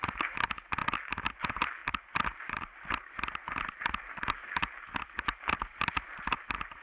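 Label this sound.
paintball marker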